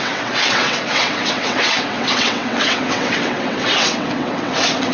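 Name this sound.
footsteps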